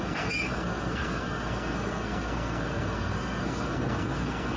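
Nippon Sharyo light rail car running along street track, a steady rumble of wheels and traction equipment heard inside the cab. Two short sharp clicks come in the first second and a bit, the first with a brief squeak.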